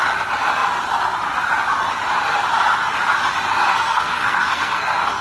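Ouija board planchette sliding across the board under people's fingertips, a steady scraping that dips briefly near the end.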